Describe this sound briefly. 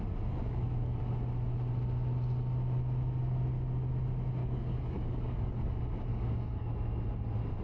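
Honda Gold Wing GL1800 flat-six engine droning at a steady low pitch while riding, over rough road noise.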